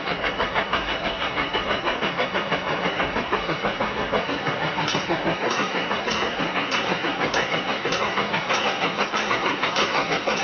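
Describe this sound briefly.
Level crossing bell ringing rapidly and steadily, growing louder as steam locomotive 12A approaches.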